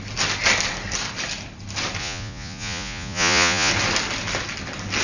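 Clear plastic packaging bag crinkling and rustling as hands pull it open, louder from about three and a half seconds in.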